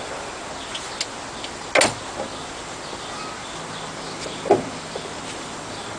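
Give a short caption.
Scattered knocks and clanks of a pipe wrench on the steel shafts of a two-cylinder rotary steam engine prototype as its rotors are turned by hand.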